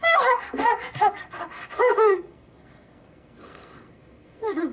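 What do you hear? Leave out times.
Girls laughing hard in short, gasping bursts, breathless between laughs. A pause follows.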